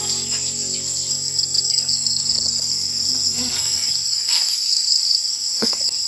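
Insect chorus: a steady, finely pulsing high-pitched trill, with a faint tap about five and a half seconds in.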